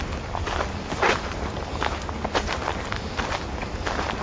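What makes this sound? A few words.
footsteps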